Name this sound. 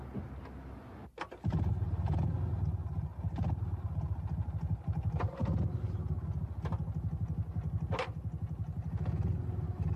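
motorcycle engine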